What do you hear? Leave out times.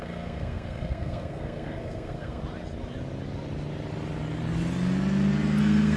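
Legal Eagle ultralight's four-stroke Generac V-twin engine on a low pass: its note drops in pitch as the plane goes by and fades into the distance.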